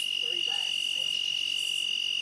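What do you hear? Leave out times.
A chorus of night insects: crickets trilling steadily at one high pitch.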